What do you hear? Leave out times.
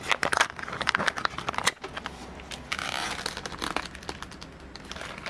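Cardboard cream cheese boxes and their plastic-wrapped packs being handled and opened.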